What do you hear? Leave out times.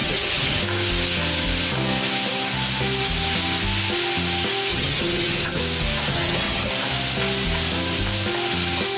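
Udon noodles, beef offal and cabbage sizzling steadily on a hot iron griddle, with metal spatulas stirring and scraping them across the plate as they are turned and coated in sauce.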